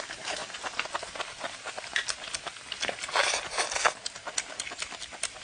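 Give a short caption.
Close-miked eating sounds: crunchy chewing of a fresh lettuce-and-vegetable wrap, with wet mouth clicks and smacks.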